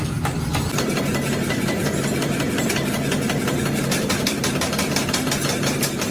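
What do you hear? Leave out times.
Belt-driven mechanical power hammer and its motor running: a steady low drone under a fast, continuous metallic clatter.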